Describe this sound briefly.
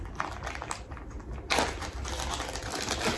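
Wrapping material crinkling and rustling in someone's hands as a piece of jewelry is unwrapped.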